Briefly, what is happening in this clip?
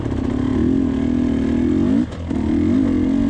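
Dirt bike engine running under a rider's throttle on a trail, its revs rising and falling.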